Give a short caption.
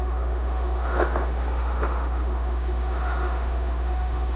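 MJX Bugs 7 (B7) small brushless quadcopter buzzing overhead at a distance: a steady, even whine of its propellers as it descends on reduced throttle. A few faint clicks.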